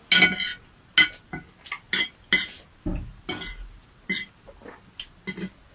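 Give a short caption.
Metal spoon and fork clinking and scraping against a plate in many short, irregular taps.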